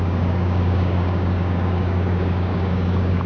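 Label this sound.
diesel locomotive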